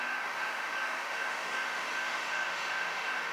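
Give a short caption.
Grade-crossing warning bell ringing steadily as a freight train approaches.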